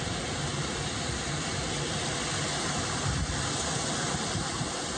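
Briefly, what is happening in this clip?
Steady rush of surf washing in on a beach, with wind rumbling on the microphone.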